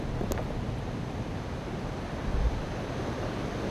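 Wind buffeting the microphone outdoors, a steady rough rush with a stronger gust about two and a half seconds in.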